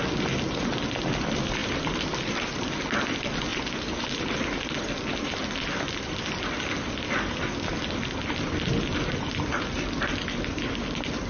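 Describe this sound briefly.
Steady rain falling.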